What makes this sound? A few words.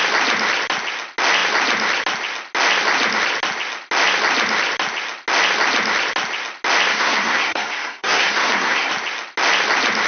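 applause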